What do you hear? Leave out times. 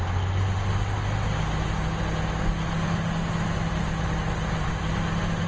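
M817 5-ton 6x6 military dump truck's Cummins diesel engine running steadily while it powers the hydraulic hoist lifting the dump bed.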